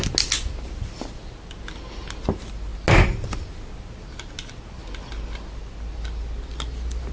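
INGCO automatic wire stripper's spring-loaded jaws clicking and snapping as the handles are squeezed and released on a wire. A quick run of three or four sharp clicks at the start, one loud snap about three seconds in, then faint ticks of handling.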